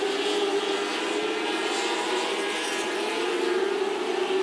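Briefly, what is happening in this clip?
Engines of small winged sprint cars running hard at high revs as they race close together, their steady pitch wavering slightly up and down.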